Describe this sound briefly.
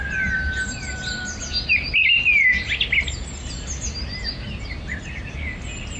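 Birdsong: several birds chirping and whistling.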